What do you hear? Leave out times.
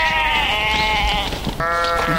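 Lambs bleating: four long, faint bleats, each held at a fairly even pitch.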